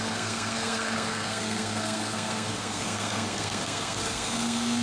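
Motor of a Kato N-scale GE AC4400CW model locomotive running with a steady thin whine, its wheels rolling on the rails as it pulls a short coal train. The whine grows louder and a little higher near the end.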